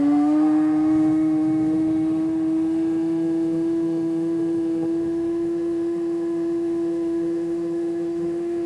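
1997 Johnson 6 HP two-stroke outboard motor running under way at speed. Its steady note rises slightly in the first second, then holds even.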